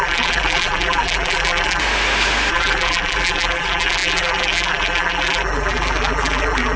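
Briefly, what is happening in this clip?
A running electric appliance gives a steady hiss over a constant low hum.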